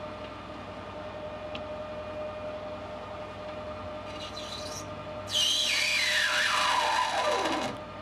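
Metal lathe running with a steady whine. About five seconds in, a carbide-insert tool takes a facing cut across the end of a brass bar for about two and a half seconds: a loud cutting squeal whose pitch falls steadily as the tool moves in toward the centre, then stops.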